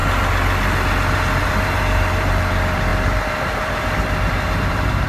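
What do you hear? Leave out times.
DAF XF105 truck's six-cylinder diesel running steadily at idle while it drives the hooklift's hydraulic pump.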